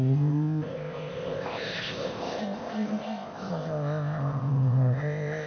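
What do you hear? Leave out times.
Rally car engines revving hard, pitch climbing and dropping as the drivers accelerate, shift and lift through corners, including a Honda Civic.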